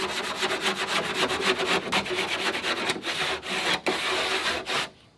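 Drywall rasp scraped quickly back and forth along the freshly cut edge of a 5/8-inch gypsum drywall sheet, smoothing off the rough break. The run of rasping strokes stops abruptly about four and a half seconds in.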